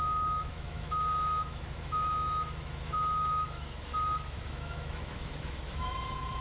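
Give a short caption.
Toyota forklift engine running under load.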